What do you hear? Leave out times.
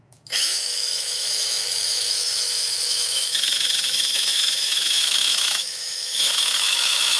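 Cordless angle grinder with a cutting disc cutting through a steel threaded rod held in a bench vise.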